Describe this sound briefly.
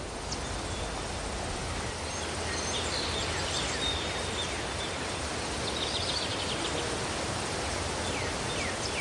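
Outdoor ambience in an open courtyard.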